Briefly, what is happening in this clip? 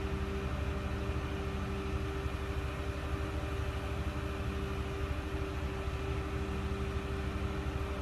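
Truck-mounted concrete pump's diesel engine running steadily with a constant hum from its hydraulics as the boom swings and unfolds.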